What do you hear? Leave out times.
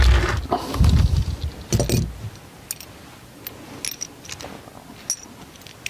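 Handling noise from a mirrorless camera and a holster cleat plate on a cork surface.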